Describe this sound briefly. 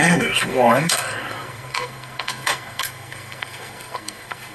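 Scattered sharp clicks and taps of a small screwdriver and fingers working the screws of an Acer laptop's copper CPU heat sink.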